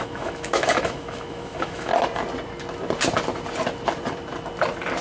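Cardboard toy box and plastic packaging being handled and pried at: scattered clicks, crinkles and scrapes, with a few sharper ones about half a second in, near the middle and near the end.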